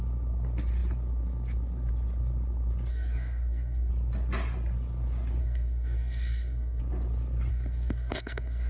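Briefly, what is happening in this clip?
Classroom room tone.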